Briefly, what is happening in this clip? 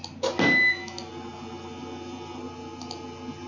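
Computer mouse clicks, scattered one or two at a time.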